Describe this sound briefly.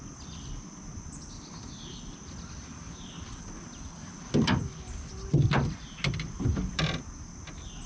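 Steady high-pitched drone of insects.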